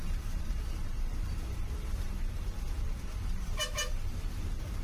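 Steady low rumble of a bus engine and road noise from the driver's cabin, with a vehicle horn giving two quick toots about three and a half seconds in.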